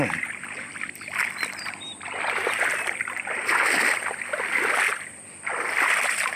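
Footsteps wading through shallow floodwater and wet grass, a splashing swish with each stride at about one step a second. A brief voice sound right at the start is the loudest moment.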